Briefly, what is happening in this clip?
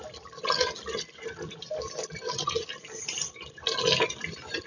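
Chicken masala frying in oil in a clay handi, stirred with a wooden spoon: faint sizzling and bubbling in irregular bursts. The yogurt's water has cooked off and the oil has separated, so the masala is at the bhuna stage.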